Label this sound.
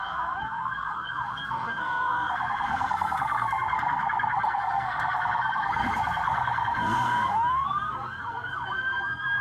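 siren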